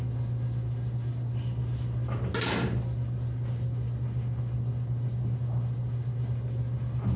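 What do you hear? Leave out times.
Steady low hum, with a few sharp metal knocks and clanks of hand tools against the drain pipes and stainless sink.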